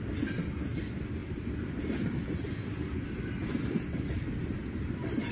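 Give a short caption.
Freight train cars rolling past a grade crossing: a steady heavy rumble with a continuous irregular clatter and clicking of steel wheels on the rails.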